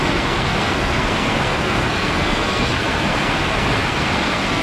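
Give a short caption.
Waterfall water rushing and splashing onto rock, a steady noise.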